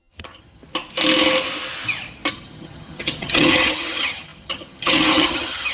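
Handheld cordless power tool run in three short bursts, each about half a second to a second long, with a few clicks between them.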